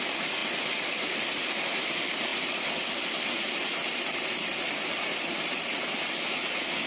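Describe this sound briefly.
Water gushing from a solar-powered pump's outlet pipe and splashing into a concrete tank.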